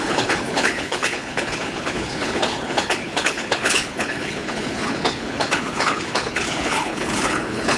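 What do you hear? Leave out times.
Freight train hopper cars rolling past at close range: a steady rumble of steel wheels on rail, broken by many sharp clicks and clanks.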